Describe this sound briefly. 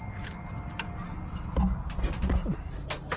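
Hand tools working in a car's engine bay: irregular clicks and knocks.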